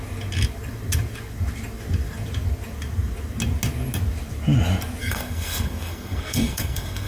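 Sharp little metallic clicks and taps of the EDgun Matador R5M air rifle's action parts being pressed and fitted together by hand with a flat steel tool; about six of them, two close together a little before the middle and two more close together near the end.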